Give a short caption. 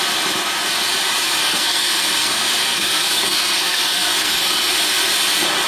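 Gudiya-brand Jasmine matka flowerpot, a ground fountain firework in a clay pot, burning with a loud, steady hiss of spraying sparks.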